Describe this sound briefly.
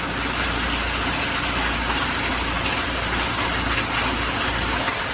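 Steady rush of water circulating through a fish holding tank, with a faint steady hum and a low, uneven rumble underneath.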